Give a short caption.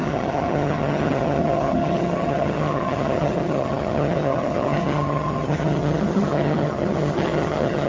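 Keisei 3700 series commuter train heard from inside the car as it brakes into a station: the traction motors' whine falls steadily in pitch under the running noise, with higher squealing tones as it nears a stop.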